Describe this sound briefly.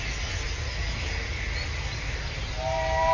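Pacific-type steam locomotive with a steady low rumble and hiss.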